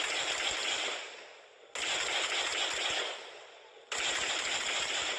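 Automatic rifle fire in repeated bursts: each burst starts suddenly, runs for about a second and a half, then dies away, with a new burst about every two seconds.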